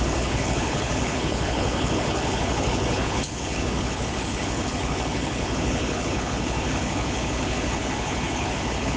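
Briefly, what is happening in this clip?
Steady drone of a ship's engine room.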